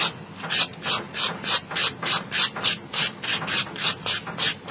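A fine-grit, well-worn hand nail file rubbing back and forth over a cured acrylgel (polygel) nail, in quick even strokes at about three a second.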